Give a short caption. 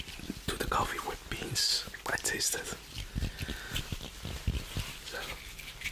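Soft whispered speech close to the microphone, breathy and interspersed with short mouth clicks.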